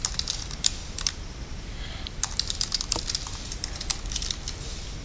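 Typing on a computer keyboard: two quick runs of keystroke clicks with a short pause between them.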